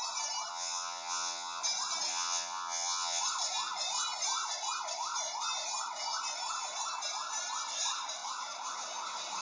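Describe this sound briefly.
An emergency-vehicle siren in fast yelp mode.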